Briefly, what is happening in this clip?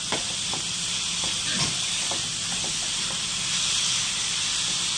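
Chopped vegetables sizzling in oil in a steel frying pan, with the clinks and scrapes of a steel ladle stirring them.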